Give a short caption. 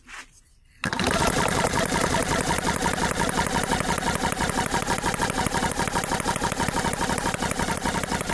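Retrol HM01 four-stroke model petrol engine running with a fast, even mechanical beat.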